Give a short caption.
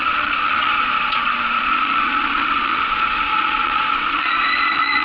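Steady mechanical hum of a detachable chairlift station's machinery.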